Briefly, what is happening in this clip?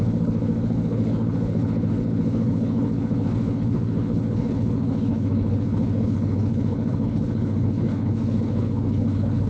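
Narrow boat's inboard engine running steadily while under way.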